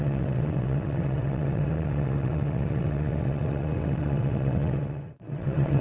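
Steady drone of a car engine and tyres heard from inside the cabin while driving on a highway, dropping out for an instant about five seconds in.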